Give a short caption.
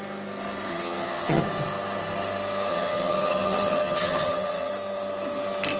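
Electric screw oil press running with a steady motor whine as it begins crushing sesame seeds just fed into its hopper.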